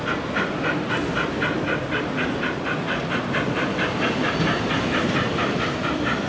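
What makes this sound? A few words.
model locomotive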